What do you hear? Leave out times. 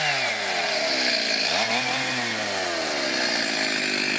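Stihl two-stroke chainsaw at full throttle cutting through seasoned oak logs.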